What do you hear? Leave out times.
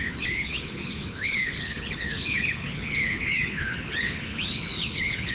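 Many birds chirping and calling at once.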